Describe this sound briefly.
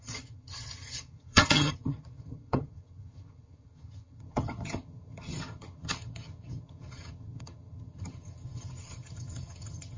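Handling noises while making a drink: rustling and crinkling of a plastic bag and a few sharp knocks of a glass or bottle.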